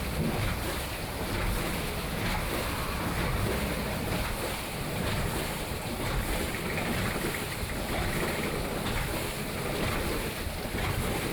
三星鄉大隱村, Yilan County - Waterwheel
Waterwheel, Hydro, Small village, Traffic Sound
Sony PCM D50+ Soundman OKM II